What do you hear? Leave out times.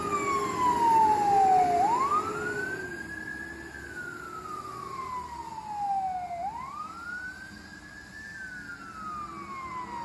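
Passing cars hiss on a wet road.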